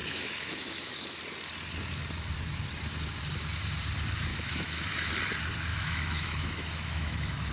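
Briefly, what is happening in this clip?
Boeing B-17 Flying Fortress's four Wright Cyclone radial engines running with a steady low, multi-toned drone.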